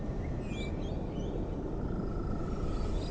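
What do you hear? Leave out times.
Wind buffeting the microphone as a loud, uneven low rumble.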